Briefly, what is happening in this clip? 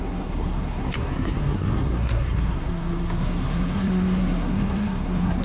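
Close-up chewing and biting of crispy deep-fried spring rolls, with scattered sharp crunches.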